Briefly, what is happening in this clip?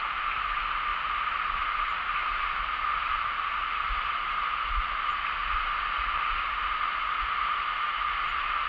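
Steady rushing of a fast, swollen river running over rapids, a constant hiss of moving water, with faint low rumbles on the microphone.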